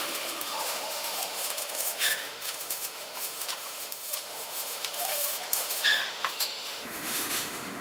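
Strips of paper rustling and crinkling as they are handled and pulled apart, in quick irregular crackles and light clicks.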